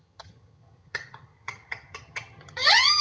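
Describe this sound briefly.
Indian ringneck parakeet calling.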